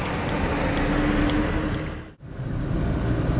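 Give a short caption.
Road traffic heard from inside a moving car: engine and road noise around a heavy truck or bus.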